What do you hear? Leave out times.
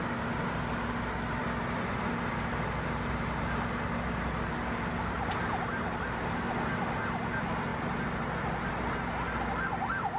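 Steady loud running of a track-laying machine's engine, with a held low hum.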